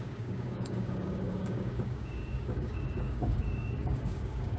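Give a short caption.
Steady low rumble inside a sleeper-train carriage.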